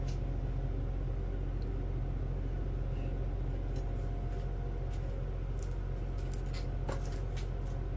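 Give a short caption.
Steady low machine hum that does not change.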